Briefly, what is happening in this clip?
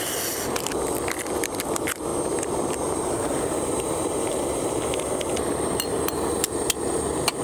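SOTO ST-310 gas stove burner running under a mess tin of boiling water, a steady rushing noise. Over it come scattered clicks, crinkles and taps from a ramen packet being handled and noodles dropped into the tin.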